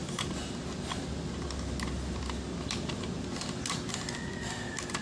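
Light plastic clicks and taps from a Mitsubishi Lancer's dashboard air-conditioning vent louver assembly being handled and its fins worked, a few scattered clicks about a second apart over a faint low hum.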